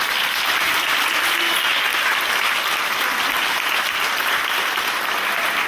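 Audience applauding: a dense clatter of many hands that starts abruptly and slowly tapers off.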